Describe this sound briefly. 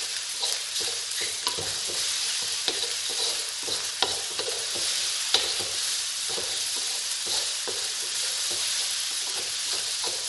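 Fried rice sizzling in an aluminium wok as a wooden spatula stirs and scrapes it, with scattered clicks of the spatula against the pan.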